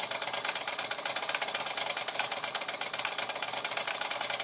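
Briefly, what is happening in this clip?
Antique 1930s Doll & Co tin-plate toy mill and hammer running, belt-driven from a model stationary engine. Its tin works and hammer make a fast, continuous, even rattle over a steady hiss.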